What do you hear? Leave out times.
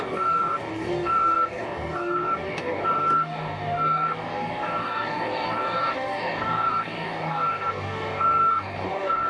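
Case 580 backhoe loader's diesel engine running and changing speed as the machine works.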